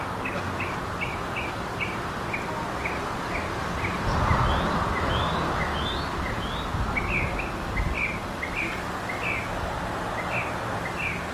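A bird chirping over and over, short high notes about two a second, over steady outdoor background noise.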